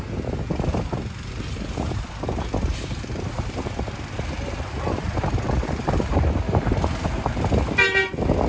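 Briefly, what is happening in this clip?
Low vehicle rumble under wind buffeting the microphone.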